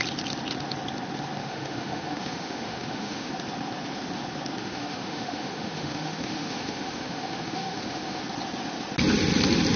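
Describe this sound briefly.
Breaded steelhead chunks frying in oil in a skillet on a propane camp stove.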